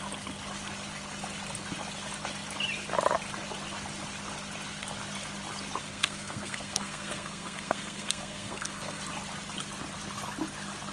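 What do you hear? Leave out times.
Fish-pond ambience: water trickling under a steady low hum.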